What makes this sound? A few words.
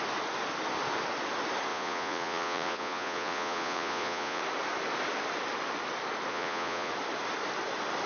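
floodwater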